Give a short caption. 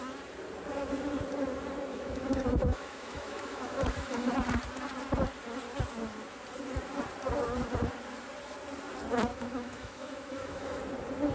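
Honeybees buzzing in a steady hum with overtones, broken by frequent short knocks and clicks.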